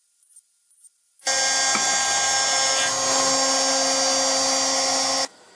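DIY CNC router spindle running with an end mill cutting aluminium: a steady, high whine made of many fixed tones over a hiss. It starts suddenly about one and a half seconds in and cuts off suddenly about four seconds later.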